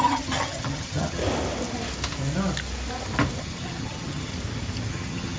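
Meat sizzling steadily on a round grill pan over a portable gas stove, with a few sharp clicks of utensils on the pan.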